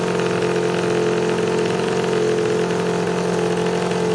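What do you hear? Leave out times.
Ducati Desmosedici MotoGP racing V4 engine idling steadily and loud, holding an even pitch with no revving.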